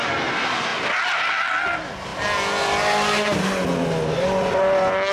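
Peugeot 206 rally car engine revving hard at speed, its pitch falling and climbing again through gear changes. The sound dips briefly about one and a half seconds in.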